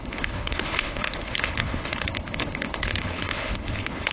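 Wood fire crackling in a steel fire pit, with many sharp, irregular pops and snaps.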